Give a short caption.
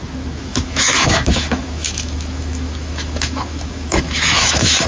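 Pages of a paperback photobook being turned by hand.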